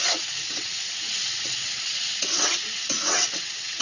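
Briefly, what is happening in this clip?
Sliced onions and potato cubes sizzling in oil in a wok.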